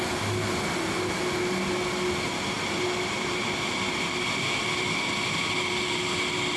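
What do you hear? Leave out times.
Frecciarossa 1000 (ETR400) high-speed electric train running at low speed while pulling out.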